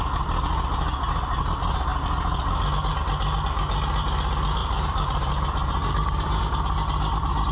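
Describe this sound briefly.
Diesel tractor engine running steadily just after an ether-assisted cold start, still cold.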